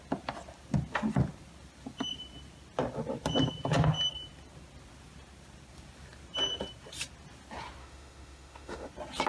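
Tabletop handling of a wireless backup camera and its monitor: a series of clicks and knocks as the camera is set down and cables are picked up. Between them come a few short high beeps, about two, three and a half and six and a half seconds in.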